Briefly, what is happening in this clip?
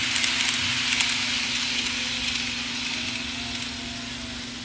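N gauge model of a JR West 223 series electric train running along the track.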